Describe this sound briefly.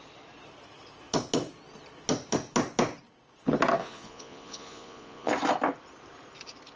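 Small gunsmith's hammer tapping a pin punch to drive a pin into a Sig Sauer P365 fire control unit: light metallic taps in short groups of two to four, with a few small clicks of the parts being handled.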